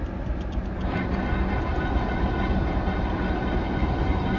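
Railway diesel engine running steadily beside the track, a loud, even low rumble with a faint steady hum above it.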